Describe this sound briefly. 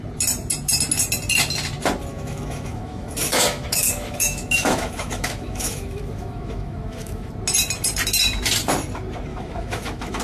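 Irregular clinks and clatters of dishes and cutlery, a dozen or more sharp strokes scattered over steady background noise.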